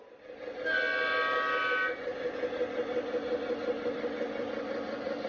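Proto-Sound 2.0 sound system of an MTH RailKing Galloping Goose O-gauge model train sounding a horn chord for about a second, starting about a second in, then a steady engine hum as the model runs.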